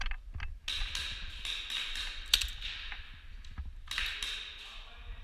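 Airsoft guns firing: a few sharp single clicks, then a rapid burst of clicking that lasts about three seconds, and a second, shorter burst about four seconds in.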